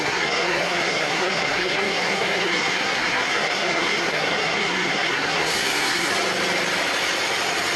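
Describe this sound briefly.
Large sawmill band saw running and cutting through a teak log, a loud steady machine drone.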